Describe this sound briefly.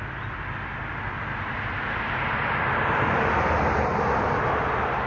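A car passing on the road beside the track.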